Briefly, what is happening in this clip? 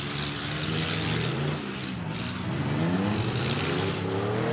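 Demolition-derby pickup trucks' engines revving hard.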